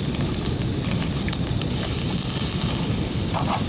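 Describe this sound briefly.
Thick cuts of pork and beef sizzling gently over low charcoal heat on a small tabletop wire-grate grill, with a few clicks of metal tongs on the grate as the meat is turned. A steady high insect trill runs underneath.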